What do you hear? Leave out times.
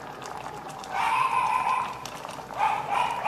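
A pot of pork-hock sour soup simmering with a soft, steady bubbling. A dog barks loudly over it.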